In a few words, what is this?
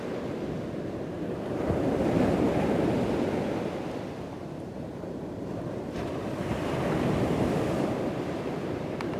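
ocean surf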